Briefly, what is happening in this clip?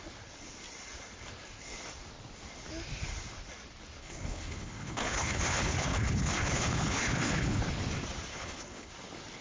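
Skis sliding over packed snow, a low steady hiss.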